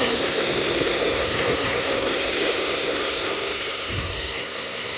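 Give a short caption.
Dewalt brushless hammer drill, in drill mode on its low speed, boring a 1.5-inch speed-bore bit into a thick wooden beam under heavy load: a steady motor whine that drops in pitch as the bit bites.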